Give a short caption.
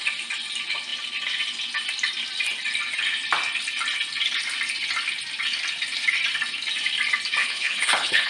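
Food frying in a pan over a gas burner: a steady crackling sizzle that slowly grows louder.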